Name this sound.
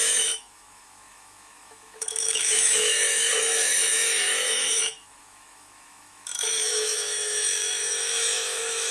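bench grinder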